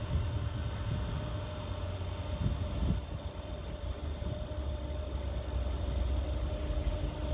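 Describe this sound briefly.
Class 68 diesel-electric locomotive.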